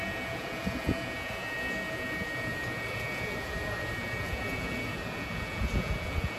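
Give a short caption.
Steady mechanical hum and rumble of an airport terminal walkway with moving walkways, with a few thumps scattered through it.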